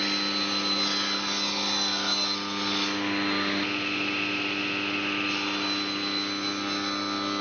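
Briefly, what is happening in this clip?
Table saw running steadily with an even motor whine while its blade trims the edges of a wooden hexagon flush to a template. The cutting noise rises and falls in several stretches as each side of the hexagon is fed past the blade.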